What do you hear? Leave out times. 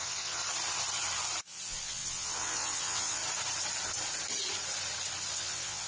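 Garlic, dried red chillies and curry leaves frying in hot oil in a steel pan: a steady sizzle with small crackles and pops, stirred now and then with a spoon.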